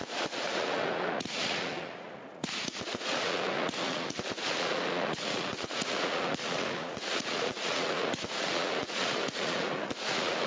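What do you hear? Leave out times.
Professional fireworks display.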